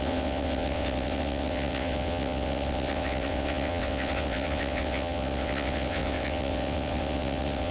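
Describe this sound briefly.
Engine of a compact digging machine running steadily.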